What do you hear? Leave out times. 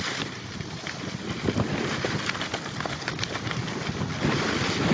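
Wind buffeting the microphone and skis hissing and scraping over packed snow during a fast downhill ski run, sped up to double speed.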